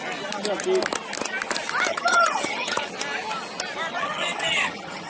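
Distant, overlapping shouts and calls of youth soccer players and sideline spectators across an open field, with a cluster of sharp clicks about a half to two and a half seconds in.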